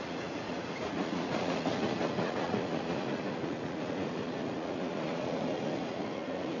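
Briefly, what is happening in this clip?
Intermodal freight train's cars rolling past at speed.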